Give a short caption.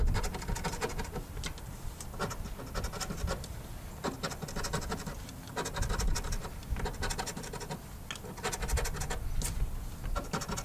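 A coin scraping the scratch-off coating off a lottery ticket in short, irregular strokes.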